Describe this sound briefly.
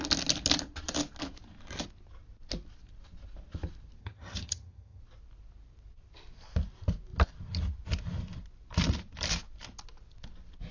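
Pencil case made of small magnet balls being handled: the balls click and snap together as the lid is lifted off and put back, with pens knocking against the case and the table. The clicks, knocks and short scrapes come irregularly in clusters.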